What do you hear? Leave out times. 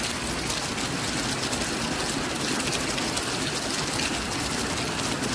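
Steady rain falling, an even hiss with a dense patter of drops that holds at the same level throughout.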